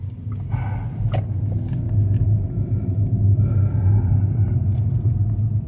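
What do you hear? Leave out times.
Road and tyre noise of a moving VW ID.3 battery-electric car.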